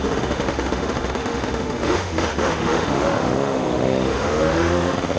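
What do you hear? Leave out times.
Yamaha RD135 two-stroke motorcycle engine under way.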